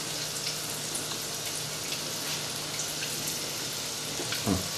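Fish croquettes frying in hot oil in a pan: a steady, soft sizzle with fine crackles.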